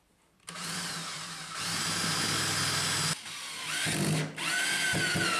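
Cordless drill running in two long bursts, its motor pitch rising in each, as it bores or drives into a plywood panel.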